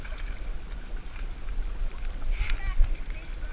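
Wind rumbling on the microphone over water lapping and splashing around a landed pink salmon being handled in the shallows. A brief, sharp splash or voice-like sound comes about two and a half seconds in.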